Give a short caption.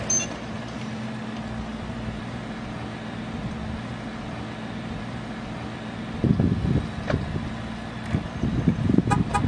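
A slow-moving vehicle's steady low engine hum.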